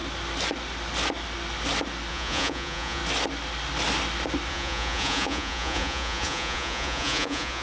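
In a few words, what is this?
knife chopping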